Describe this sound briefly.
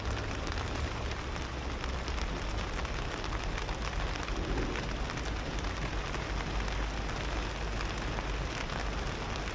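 Steady rain falling on a tarp overhead and the wet ground, with scattered sharp drop ticks and a low rumble underneath.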